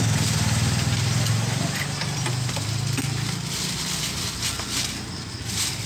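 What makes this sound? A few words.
subwoofer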